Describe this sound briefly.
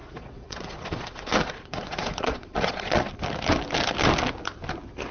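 Clear plastic bag crinkling around a plastic model-kit sprue as it is handled and lifted out of a cardboard box.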